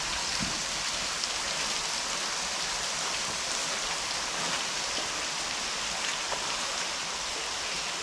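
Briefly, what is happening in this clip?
Running water splashing over rock, a steady, even rush with no individual drips standing out.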